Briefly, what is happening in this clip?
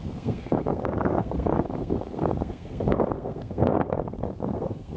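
Wind buffeting the microphone in uneven gusts.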